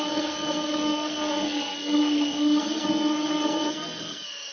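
Hand-held drill spinning a 3/4-inch Forstner bit as it bores into a block of spruce, with a steady motor whine. The pitch sags slightly just before the sound stops abruptly at the end.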